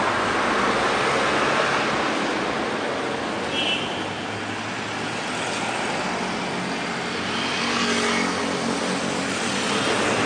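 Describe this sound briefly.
Road traffic.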